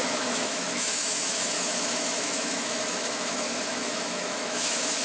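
Steady hiss and hum of kitchen equipment running, with the hiss brightening briefly near the end.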